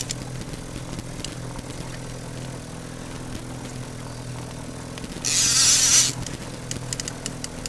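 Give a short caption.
Boat motor running steadily at trolling speed, a low even hum.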